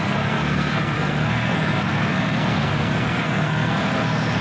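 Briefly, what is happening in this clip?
Sonalika DI-50 RX tractor's diesel engine running steadily, heard from the driver's seat, as the tractor drives through a flooded, muddy rice paddy.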